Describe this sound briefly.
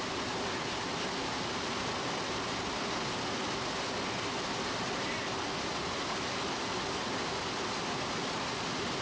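River rapids and a waterfall rushing over rocks in a loud, steady roar of white water.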